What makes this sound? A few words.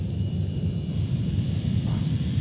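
ambient drone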